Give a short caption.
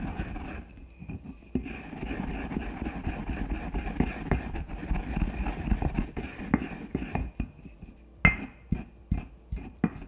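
Pestle working in a mortar.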